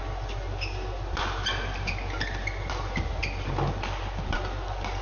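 Shuttlecock hit back and forth with rackets in a fast doubles badminton rally: a string of sharp hits a fraction of a second apart, the loudest about one and a half seconds in. Short high squeaks of court shoes on the mat come in between the hits.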